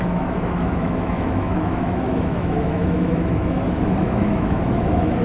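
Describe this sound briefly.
MTR Tsuen Wan Line M-Train heard from inside the car as it pulls away from the platform: a steady rumble of wheels and running gear, growing slightly louder, with a faint rising whine from the traction motors as it gathers speed.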